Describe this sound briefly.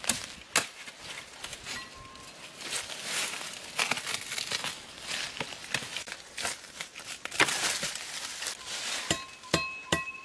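Machete chopping and hacking at palm stems: irregular sharp chops, some close together, mixed with the crackle and rustle of dry fibrous stems and leaves being pulled and broken.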